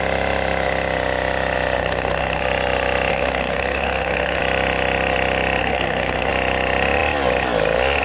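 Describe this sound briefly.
Two-stroke petrol chainsaw running steadily under load as it rips lengthwise along a log.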